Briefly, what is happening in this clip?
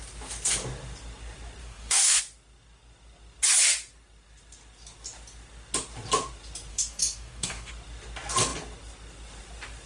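Off-camera handling noises: scattered knocks and clicks.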